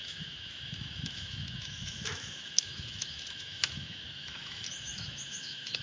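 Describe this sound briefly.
Steady high-pitched insect drone with a few small bird chirps.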